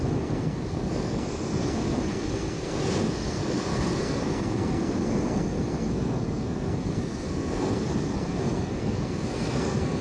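Bombardier CRJ-700's twin rear-mounted GE CF34 turbofans at climb power after takeoff: a steady, deep jet rumble with a faint high whine over it.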